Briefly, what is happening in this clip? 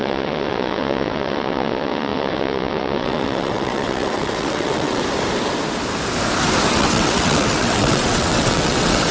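Whitewater rapids of the South Platte River rushing among boulders, a steady dense rush of water.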